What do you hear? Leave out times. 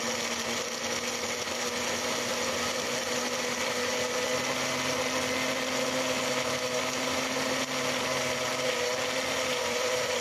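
Personal bullet-style blender running steadily, puréeing basil leaves into pesto.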